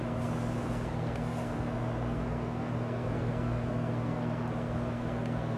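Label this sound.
ventilation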